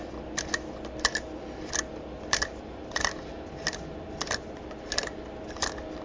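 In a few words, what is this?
tap wrench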